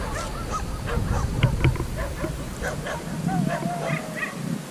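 Birds calling: a scatter of short calls, with one longer drawn-out call a little past the middle, over a low rumble that drops away about three seconds in.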